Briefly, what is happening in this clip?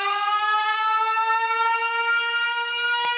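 Rögle BK's arena goal horn sounding.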